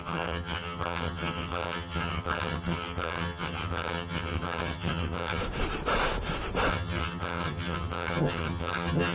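A runner's hard panting breath and footfalls in an even running rhythm, about three strokes a second.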